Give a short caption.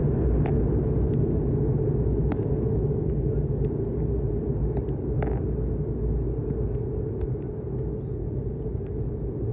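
Cabin noise of an ATR 72 turboprop's engines and propellers during landing: a steady loud rumble.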